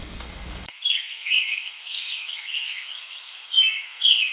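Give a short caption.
Songbirds chirping and singing, many short overlapping calls.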